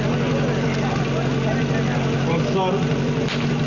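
Portable fire-sport pump engine idling steadily, with a single sharp crack near the end, the start signal for the fire attack.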